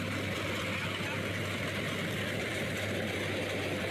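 Rice combine harvester engine running steadily, a constant low hum under a dense mechanical noise.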